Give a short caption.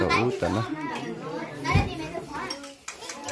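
Lively chatter of several people talking over one another, children's voices among them.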